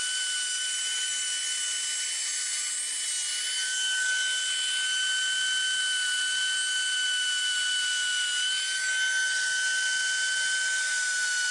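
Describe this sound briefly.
Pneumatic air cutoff wheel whining as it cuts through the threaded steel pushrod of an air brake chamber, trimming it to length.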